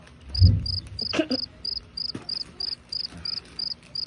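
A cricket chirping in a steady rhythm, about three short high chirps a second, starting about half a second in. Just before, there is a single low thump, then brief plastic rustling as a fish bag is twisted and knotted.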